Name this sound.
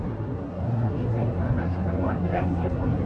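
boat engine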